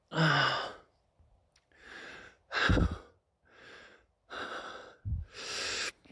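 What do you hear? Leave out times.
A man breathing heavily in quick, gasping breaths, a few of them voiced.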